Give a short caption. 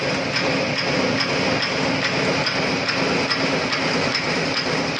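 An 11B6S multi-station cold-heading nut former running and forming wire into bicycle spoke nipples: a fast, steady mechanical clatter over a constant hum.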